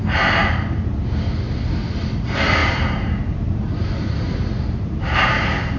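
A man breathing hard under strain while holding a hollow hold: three forceful breaths, about two and a half seconds apart.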